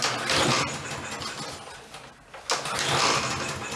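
Walk-behind lawn mower's overhead-valve engine being pull-started: two pulls on the recoil starter about two and a half seconds apart, each a burst of cranking that fades away without the engine staying running.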